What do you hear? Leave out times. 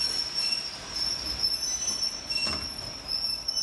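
Passenger train's wheels squealing in a steady high-pitched tone as it brakes slowly along a station platform, over a low rolling rumble.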